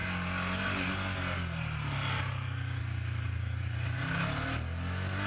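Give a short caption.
Ducati 1199 Panigale's V-twin engine heard from on board.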